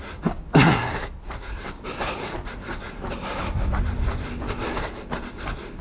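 A runner's footfalls and breathing, picked up by the camera he wears, with a steady low rumble underneath. A short loud burst comes about a second in.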